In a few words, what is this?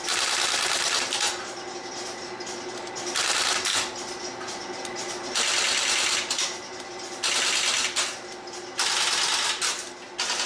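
telephone switch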